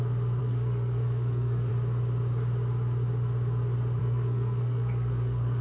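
Steady low mechanical hum, one unchanging drone with a faint hiss over it, like a small fan or appliance motor running.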